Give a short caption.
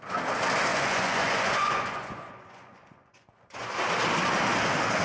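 Corrugated steel rolling shutter being rolled down and pushed back up by hand, its slats rattling loudly as it runs.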